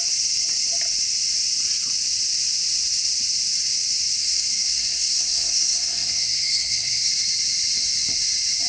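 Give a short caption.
Loud, steady, high-pitched chorus of insects that runs on without a break.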